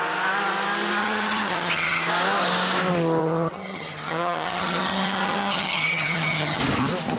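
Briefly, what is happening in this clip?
Škoda Fabia rally car's engine revving hard, its pitch climbing and dropping again and again through gear changes and throttle lifts.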